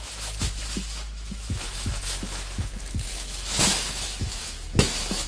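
Plastic packaging crinkling and rustling as a bagged bedding set is handled and set down on a bed, with soft low knocks throughout and two louder crinkles, about three and a half seconds in and near the end.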